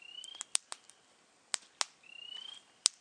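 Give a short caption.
Wood campfire crackling, with sharp irregular pops.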